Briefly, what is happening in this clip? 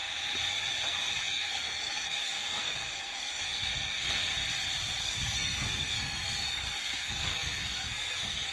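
PKP class Ol49 steam locomotive standing with a steady hiss of steam from its fittings.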